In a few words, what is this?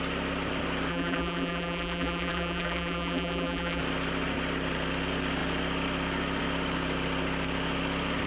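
mower engine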